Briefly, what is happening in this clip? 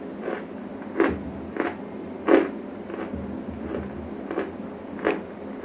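Close-miked biting and chewing of dry grey clay chunks.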